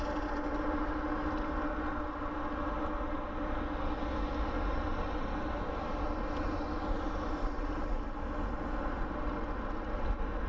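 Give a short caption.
Boeing 787-9 Dreamliner's Rolls-Royce Trent 1000 jet engines at takeoff power as the airliner rolls and climbs away: a loud, steady rumble with a held tone.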